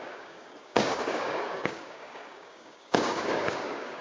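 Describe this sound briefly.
Raccoon Night Raider 19-shot consumer fireworks cake firing.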